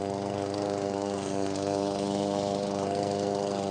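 PowerSmart 144cc OHV single-cylinder push lawn mower engine running steadily at an even speed. It has just been started for the first time, on the first pull.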